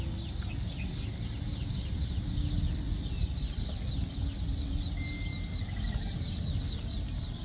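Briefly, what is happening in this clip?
Outdoor background of fowl clucking and small birds chirping over a steady low rumble.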